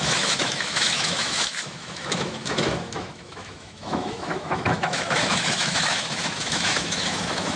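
Excavator bucket crushing and pulling down a wood-frame building: timber walls and siding crack, splinter and crash down in a dense crackle of breaking wood, with sharp cracks about four and a half seconds in and again near the end.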